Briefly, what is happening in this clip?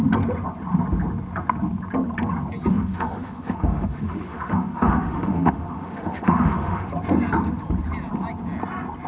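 Water splashing and slapping against the hulls of a Hobie 16 catamaran under sail, mixed with wind buffeting the microphone and irregular short knocks.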